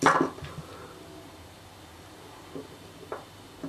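A sharp knock of small metal parts on a tabletop, then quiet, with a few faint handling clicks as the emptied laser module is picked up.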